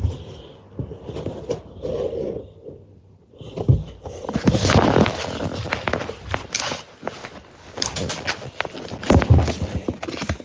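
Handling noise on a phone's microphone: hands rubbing and tapping against the phone, a run of rustles and clicks, with one sharp knock late on.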